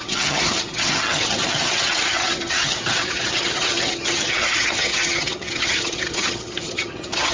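Aluminium foil crinkling and crackling as hands fold and pack it tightly around a parcel of cornmeal batter, in quick irregular rustles throughout. A steady low hum runs underneath.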